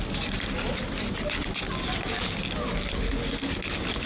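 Stiff folded paper rustling and crinkling under the fingers as origami panels are pushed into their pockets and locked, with scattered small clicks and crackles.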